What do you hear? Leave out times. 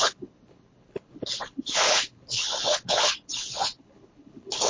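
Paintbrush rubbing oil paint onto a stretched canvas in short strokes. The strokes come in several quick runs with brief pauses between them.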